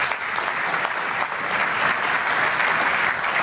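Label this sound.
audience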